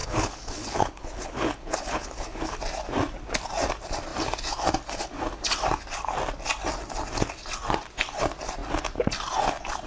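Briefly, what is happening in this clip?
Crunching and chewing of a hard, blue crystal-coated candy stick, close to a clip-on microphone: a dense, irregular stream of sharp crunches.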